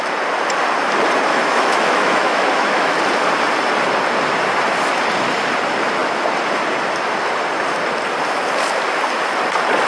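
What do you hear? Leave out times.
Sea waves washing against a rocky shore, a steady rush of surf with some wind, swelling and easing slowly.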